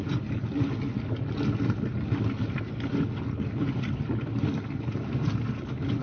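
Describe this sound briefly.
Brastemp Vantage top-load HE washer in its wash cycle.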